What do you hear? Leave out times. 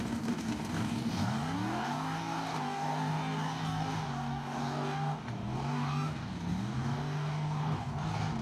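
Lifted mud truck engines running loud.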